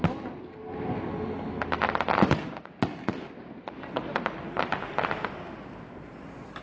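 Aerial fireworks shells bursting: a rapid volley of sharp bangs about one and a half seconds in, a few single reports, then another quick string of bangs around five seconds, fading to fainter crackle near the end.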